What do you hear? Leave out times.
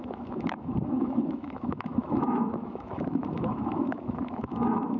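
A diver's breathing heard underwater.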